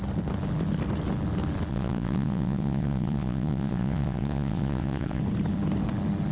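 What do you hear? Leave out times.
Magni M16 gyroplane in cruise flight: the steady drone of its pusher engine and propeller, with a constant rush of wind over the microphone.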